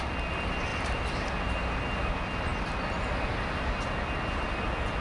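Steady outdoor background noise: an even hiss with a low rumble underneath and a faint, steady high-pitched tone, with a few faint ticks.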